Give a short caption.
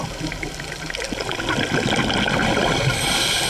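Scuba diver's regulator breathing underwater.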